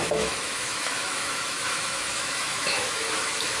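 A thin layer of cooking oil sizzling faintly and steadily as it heats in a nonstick frying pan, with one light knock shortly after the start.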